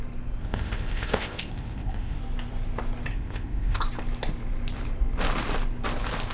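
Plastic mailer bag crinkling and rustling as it is handled and folded around a shirt, with scattered small crackles and a louder rustle about five and a half seconds in.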